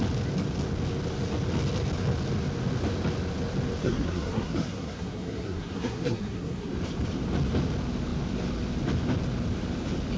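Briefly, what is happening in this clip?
Diesel train running along the line, heard from inside the driver's cab: a steady low rumble of engine and wheels, with scattered clicks from the wheels over the track.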